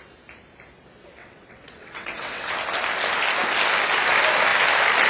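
Audience applauding: a few scattered claps at first, then the whole congregation joins in about one and a half seconds in and claps steadily.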